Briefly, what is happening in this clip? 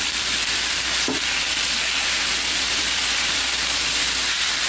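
Raw ground beef sizzling in a screaming-hot cast iron pan.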